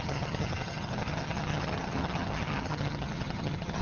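Echo 440EVL two-stroke chainsaw engine running steadily.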